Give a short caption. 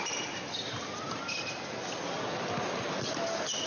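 Tennis rally on an indoor hard court.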